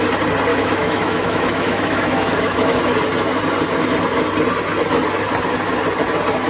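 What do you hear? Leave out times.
WPM ZD-17W electric coffee grinder running steadily, its motor and burrs grinding coffee beans.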